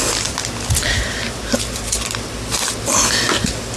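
Thin plastic wrapper crinkling as it is handled: irregular short crackles and rustles.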